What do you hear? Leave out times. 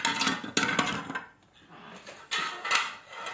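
The opened laptop power adapter's hard plastic case halves clacking as they are handled and set down, and the bare circuit board sliding on the workbench as it is turned around, in a string of knocks and scrapes.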